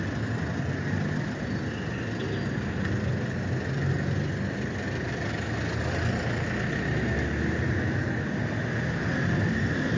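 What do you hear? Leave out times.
Steady road traffic noise, with vehicle engines running.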